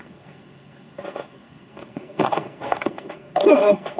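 A woman drinking a mouthful of coconut water, quiet at first, then short mouth and throat noises from about two and a half seconds in, and a pitched, wavering vocal groan near the end: a reaction of disgust at the taste.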